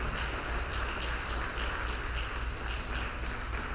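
Church congregation applauding, many hands clapping steadily together.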